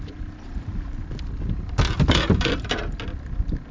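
Wind rumbling on the microphone, with a burst of knocks and rattling lasting about a second, starting about two seconds in, as a freshly caught crappie is brought aboard and handled on the boat deck.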